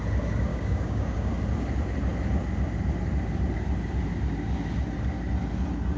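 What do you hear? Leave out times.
Diesel-electric helper locomotive at the tail of a loaded coal train passing close by and pulling away. A heavy rumble of engine and wheels on rail carries a steady high whine.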